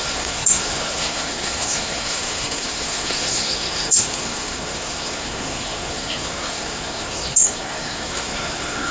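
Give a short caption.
Outdoor bird ambience.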